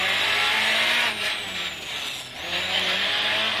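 Rally car engine and road noise heard from inside the cabin. The revs drop as the car slows for a tight right-hand bend, with the quietest point about two and a half seconds in, then pick up again toward the end.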